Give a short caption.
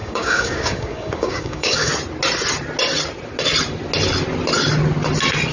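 A metal spatula scraping and knocking inside a metal kadai as a cooked sweet mixture is scooped out onto steel plates.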